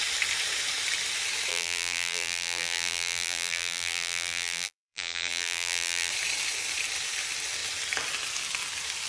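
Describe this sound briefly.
Pieces of boiled lamb sizzling as they fry in hot ghee in a frying pan.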